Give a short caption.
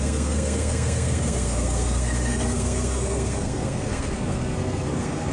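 Inside a 2001 Scania OmniCity city bus under way: its Scania DC9 five-cylinder diesel and ZF 4HP 502 automatic gearbox running, a steady low rumble with whining tones on top.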